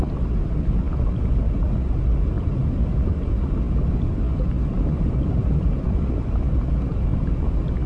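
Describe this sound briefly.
Underwater ambience: a steady low rumble of moving water, with faint scattered clicks.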